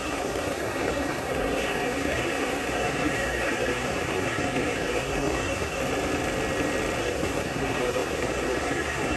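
TOS Kuřim FNK 25 vertical turret milling machine running steadily, its spindle quill moving on power feed at a reduced feed rate: an even mechanical hum with a faint, steady high whine.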